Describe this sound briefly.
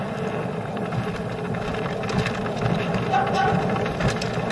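Mountain bike riding down a dirt and gravel trail: a steady rumble of tyres and wind, with frequent clatters and knocks as the bike goes over stones and bumps.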